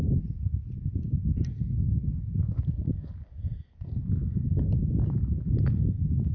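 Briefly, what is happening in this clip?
Footsteps crunching on loose gravel and stones while walking, with a heavy low rumble of noise on the microphone swelling and fading.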